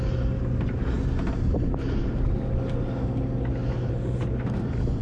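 Steady low hum of the sportfishing boat's machinery, with wind on the microphone and a few faint clicks.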